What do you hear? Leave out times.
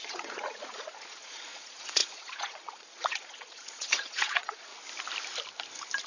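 Lake water lapping and splashing against the side of a moving canoe, with many short, sharp slaps of water against the hull.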